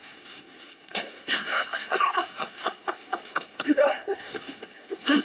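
Hearty laughter in quick bursts, about four a second, starting about a second in.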